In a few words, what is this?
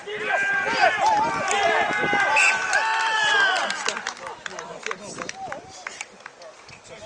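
shouting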